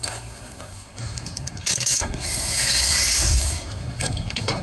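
Steel tape measure being handled: a quick cluster of metallic clicks about two seconds in, then the blade sliding out with a rasping hiss for about a second and a half.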